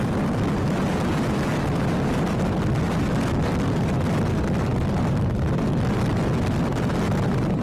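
Loud, steady wind buffeting on the microphone of a camera riding on a moving trike motorcycle, with a low rumble underneath.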